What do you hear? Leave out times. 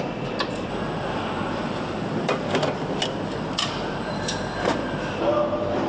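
Factory floor noise on an engine assembly line.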